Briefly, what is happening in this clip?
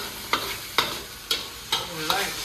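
Spatula scraping and knocking against a wok while stirring a spice paste frying in hot oil, which sizzles steadily.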